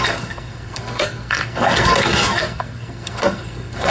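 Recoil pull-starter on a 5 hp Craftsman chipper-vac engine being pulled about twice, each pull a second-long whir that rises and falls in pitch as the engine turns over without firing, with sharp clicks between pulls. A cold start after long storage that is not catching.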